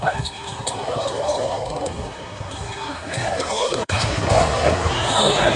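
Basketball bouncing on a hardwood gym floor amid scattered shouts from players and spectators, echoing in a large hall. A little past the middle an abrupt cut brings a louder, busier wash of crowd and court noise.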